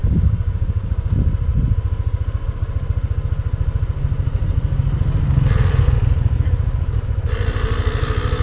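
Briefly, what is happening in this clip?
A small motor running steadily with a fast, even low pulse.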